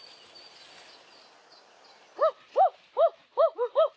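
A boy's voice giving short, repeated yelping calls, about two or three a second, starting about halfway through. Before them there is only a steady background hiss with a few faint bird chirps.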